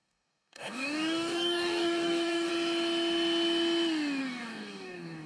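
18-volt cordless vacuum cleaner switched on about half a second in: its motor spins up quickly to a steady high whine, runs for about three seconds, then is switched off and winds down with a falling whine.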